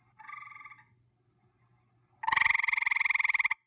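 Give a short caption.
Grey tree frog calling at close range.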